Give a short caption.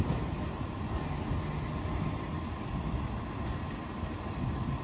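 Autocar ACX side-loader garbage truck rolling up and standing with its engine running, a steady whine over it and scattered knocks and clunks.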